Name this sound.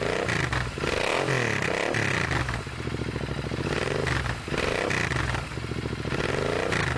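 motorcycle exhaust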